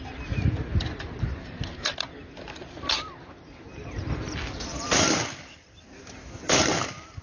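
Colt AR-15/M4-pattern carbine in 5.56×45 firing three single shots, about a second to a second and a half apart, in the second half. Earlier there are two sharp clicks, which come from the rifle's reload.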